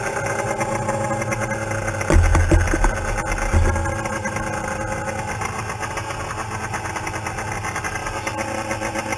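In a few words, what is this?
snowmobile engine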